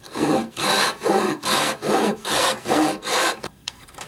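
Handsaw cutting through a small piece of wood in about seven quick, even strokes, roughly two a second. It stops shortly before the end, followed by a single sharp tap.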